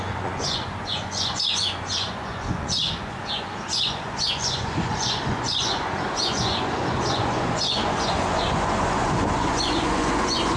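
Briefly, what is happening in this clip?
A small songbird chirps rapidly and repeatedly.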